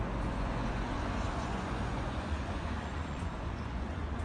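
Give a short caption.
Road traffic noise.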